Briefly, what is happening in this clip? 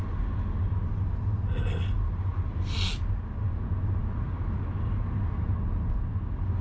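Steady low rumble of a moving car's engine and tyres on the road, heard inside the cabin.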